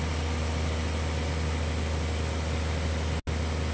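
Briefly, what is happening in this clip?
Large industrial band sawmill running with a steady, deep machine hum while the blade saws a wide slab from a big log on the carriage.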